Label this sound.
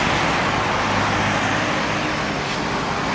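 road traffic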